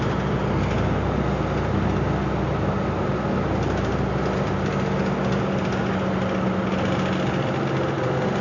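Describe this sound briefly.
Bus engine and road noise from inside the cabin while cruising on a highway: a steady low hum with an even rumble of tyres.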